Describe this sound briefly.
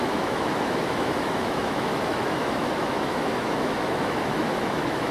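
Steady rushing of a fast-flowing river, an even wash of water noise with no breaks.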